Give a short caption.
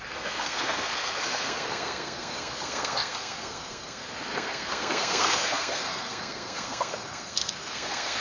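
Small sea waves washing onto a sandy shore.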